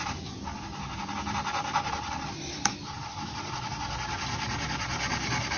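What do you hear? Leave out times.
Graphite pencil scratching on drawing paper in quick hatching strokes.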